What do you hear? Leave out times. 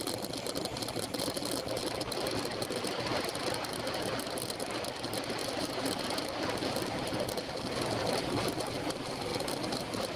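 Riding noise picked up by a camera mounted on a moving road bike: a steady rush of wind and tyres on tarmac, with a fast, continuous rattling buzz from the camera and bike vibrating over the road.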